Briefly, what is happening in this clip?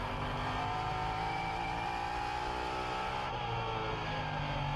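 Open Modified race car's V8 engine at racing speed around the oval.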